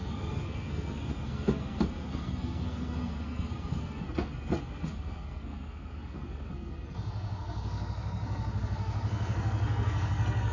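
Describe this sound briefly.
Two coupled Northern class 331 electric multiple units passing a platform, their wheels clicking repeatedly over the rail joints.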